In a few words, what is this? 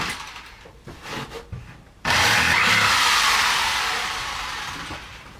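circular saw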